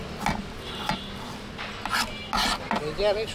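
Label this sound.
knife chopping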